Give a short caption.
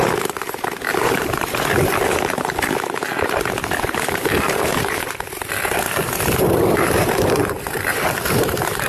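Blades of Nordic touring skates scraping and gliding over clear lake ice, the scrape swelling and fading with each stride.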